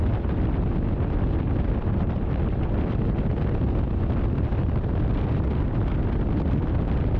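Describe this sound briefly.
Steady wind rushing over the microphone of a moving Can-Am Ryker 900, with the three-wheeler's engine and road noise blended underneath and no change in pace.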